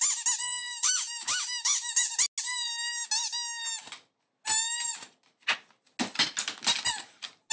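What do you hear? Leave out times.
Rubber squeaky toy ball being squeezed again and again, giving high squeals. Some are long and wavering, others short and quick in succession, with brief pauses between runs.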